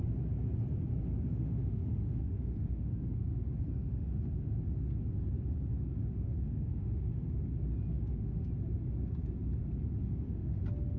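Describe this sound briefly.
Steady low rumble of an Airbus A350-1000 in flight, heard from inside the cabin: its Rolls-Royce Trent XWB engines and the airflow over the fuselage.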